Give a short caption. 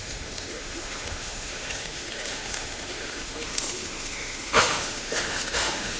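Steady patter of light rain and trickling water over a wet street, with scattered small drips and clicks.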